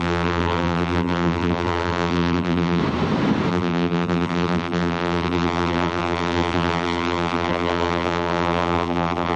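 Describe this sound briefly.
Jet turbofan engines of a Boeing 777 airliner running at taxi power, a steady loud roar and whine.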